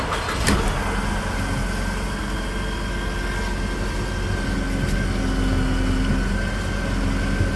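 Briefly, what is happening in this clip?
Mercedes-Benz C-Class W204 engine starting.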